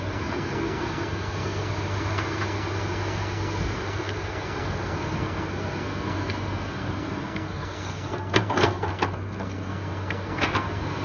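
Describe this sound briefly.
Komatsu PC200 hydraulic excavator's diesel engine running steadily under load as it digs wet mud, with a steady low hum.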